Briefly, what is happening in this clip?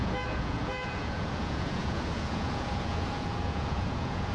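Steady street traffic noise from fire trucks and cars moving through a busy intersection.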